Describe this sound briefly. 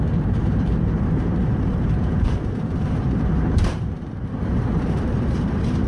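Boeing 747-400 on its takeoff roll heard from the cabin right under the nose: a loud steady rumble with the nose wheels bumping over the runway.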